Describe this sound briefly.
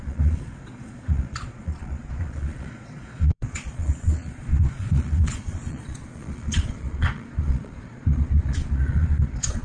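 Close-miked mouth sounds of a man eating Korean fish cake: irregular chewing and wet mouth noises, with scattered sharp clicks.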